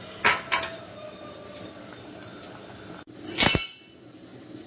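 A metal lid is set down on a metal cooking pot with one loud, ringing clink about three and a half seconds in, after two light clicks near the start.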